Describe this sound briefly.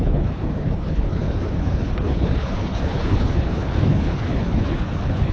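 Surf breaking and washing over shoreline rocks, with wind buffeting the microphone: a steady rushing noise with a low rumble.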